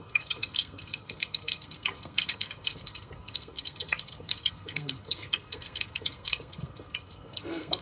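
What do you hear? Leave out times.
Hot oil in a frying pan on the stove crackling and spitting, a steady stream of quick irregular pops as it heats for frying chebureki.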